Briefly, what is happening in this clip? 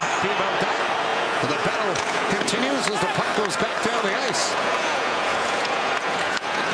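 Ice hockey arena crowd noise, with voices in the stands rising and falling, and scattered sharp clacks of sticks and puck on the ice.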